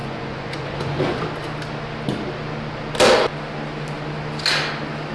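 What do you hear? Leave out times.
Staple gun driving staples through screen-printing mesh into a wooden frame.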